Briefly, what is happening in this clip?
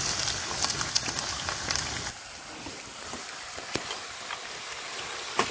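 Sliced potatoes sizzling in hot oil in a disc pan.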